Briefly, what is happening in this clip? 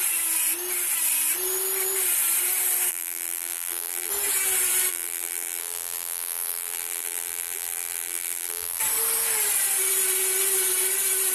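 Dremel rotary tool with a small grinding bit running at high speed, grinding down a hard weld and rivet on a steel revolver hammer. The motor's steady whine wavers up and down in pitch many times as the bit works the metal.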